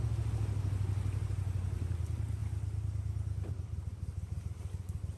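Gator Tail surface-drive mud motor pushing a crawfish skiff through shallow swamp water: a steady, low, rapidly pulsing engine drone that eases off slightly about three and a half seconds in.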